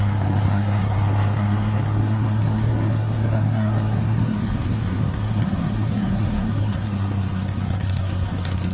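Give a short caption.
Oliver farm tractor engine running steadily while the tractor is driven, with a faint whine above the engine note.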